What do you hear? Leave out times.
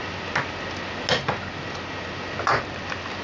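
Lock pick and tension wrench clicking in a brass MILA Evolution euro profile cylinder during single-pin picking: irregular sharp metallic clicks, some in quick pairs, over a faint steady hiss.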